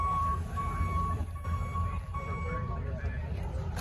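Electric city bus's door warning beeper sounding about four half-second beeps of one high pitch as its doors open, over the bus's low steady hum.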